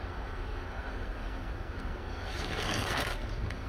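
A brief rustle, as of the plastic sheeting around the mushroom crates being brushed, about three seconds in, followed by a small click, over a steady low rumble of handling or wind on the microphone.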